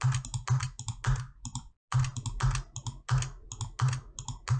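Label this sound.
computer mouse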